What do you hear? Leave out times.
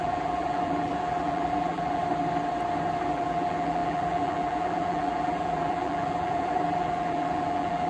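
Jet GH-1640ZX gear-head lathe running with its chuck spinning and no cut being made.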